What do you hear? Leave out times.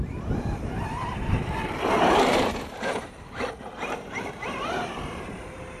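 Brushless electric motor of an FTX Carnage 2.0 RC truck (4350kv) whining as the throttle is worked, its pitch rising and falling, with tyre noise on tarmac.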